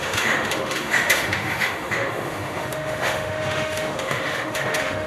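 Rustling and scattered light clicks of electrical wires being handled and pushed into flexible plastic conduit.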